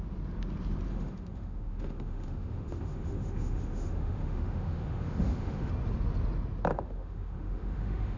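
Steady low rumble of road traffic, with a single sharp click about six and a half seconds in.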